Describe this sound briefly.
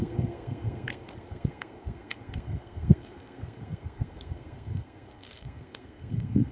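Fingernails picking and scratching at clear plastic tape on plastic hair-mask tubs.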